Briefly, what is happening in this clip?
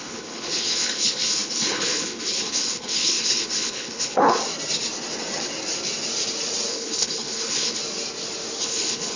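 Paper towel rubbing and wiping inside a stainless steel frying pan, lifting off black residue that ordinary washing leaves behind.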